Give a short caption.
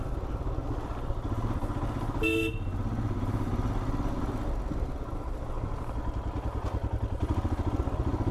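Motorcycle engine running steadily as the bike is ridden, heard from the rider's position.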